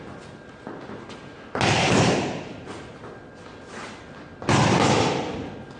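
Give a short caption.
Boxing-glove jabs landing on a partner's raised hands and forearms.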